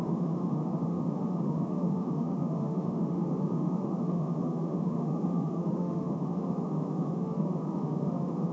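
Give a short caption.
Steady low droning background noise with no distinct events in it, typical of a poor-quality recording.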